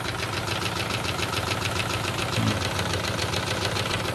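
Wilesco D32 Limited Edition model steam engine running steadily under steam, its twin cylinders and flywheels working at a rapid, even beat.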